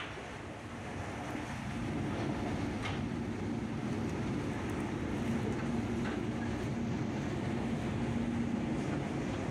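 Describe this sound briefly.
Korail Mugunghwa-ho passenger train running at speed, heard from inside the carriage: a steady rumble of wheels on rail with a few sharp clicks from the track.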